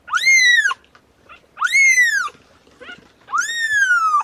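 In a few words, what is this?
kitten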